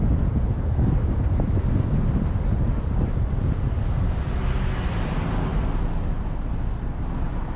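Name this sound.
car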